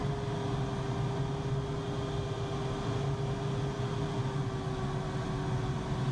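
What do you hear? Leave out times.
Steady rush of air in the cockpit of a Grob Twin Astir glider in flight, with a single steady tone that wavers slightly in pitch.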